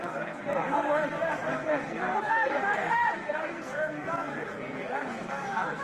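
Crowd babble: many spectators and coaches talking and calling out over one another, no single voice clear.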